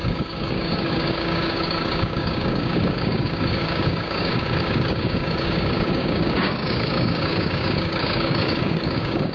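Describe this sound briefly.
2008 John Deere 6430 tractor's 4.5-litre four-cylinder diesel engine running steadily.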